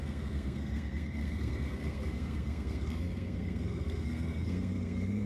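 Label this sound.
race car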